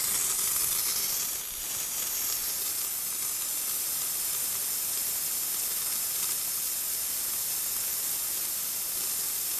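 Bathroom sink faucet open, hissing steadily as air and water spit out of it, with a brief dip about one and a half seconds in: trapped air being purged from the hot water line.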